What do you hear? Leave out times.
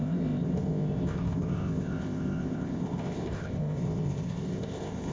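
Turbocharged Subaru flat-four engines launching at full throttle off a drag start.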